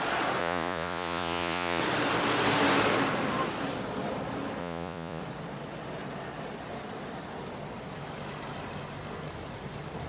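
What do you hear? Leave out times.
Street traffic.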